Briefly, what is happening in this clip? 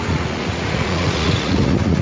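Wind buffeting the microphone over outdoor noise.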